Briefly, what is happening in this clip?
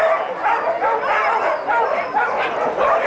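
A chorus of many harnessed sled dogs barking and yipping over one another without pause, the excited din of dog teams eager to run.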